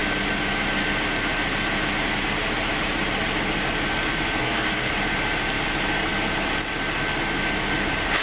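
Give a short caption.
Atelier François CE46 high-pressure (40 bar) piston air compressor running steadily under load: a loud, even mechanical din with a steady hum and whine.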